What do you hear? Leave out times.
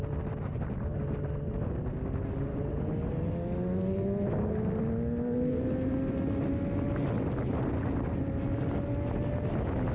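Kawasaki Ninja ZX-6R inline-four sport-bike engine under hard acceleration: its pitch climbs and drops back as it shifts through the gears several times, holds high at speed, eases off.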